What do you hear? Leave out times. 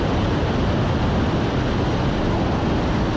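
Su-34 jet in flight.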